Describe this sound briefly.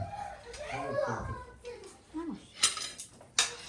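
Voices talking around a dinner table, with cutlery and dishes clinking.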